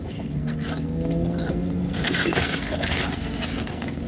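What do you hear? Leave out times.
A brown paper fast-food bag rustling and crinkling as a hand reaches in among the fries.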